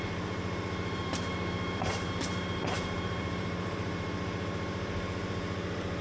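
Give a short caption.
Truck-mounted crane's engine running steadily.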